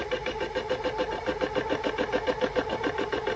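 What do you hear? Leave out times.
Small lathe spindle of a compact DIY multifunction machine turning a 15 mm steel bar under a very light cut: a steady hum with a fast, even pulsing.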